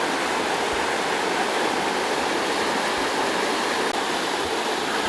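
River rapids rushing, a steady even roar of white water.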